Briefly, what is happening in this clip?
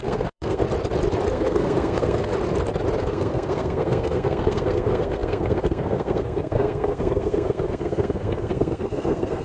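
Wind rushing over the microphone of a motorcycle riding at speed, over the steady drone of its engine and tyres.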